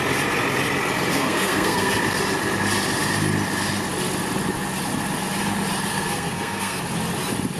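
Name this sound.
truck engine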